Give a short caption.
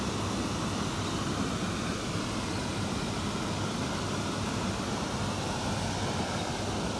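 Steady rushing outdoor noise, even and unbroken, with no distinct event standing out.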